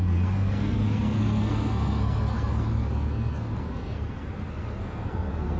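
Motor vehicle engine running close by, a steady low hum over road and outdoor noise that fades out about halfway through.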